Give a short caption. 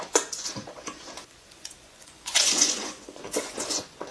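Close-miked eating: bites into a fried taco shell filled with cheesy Buldak noodles and wet, squishy chewing.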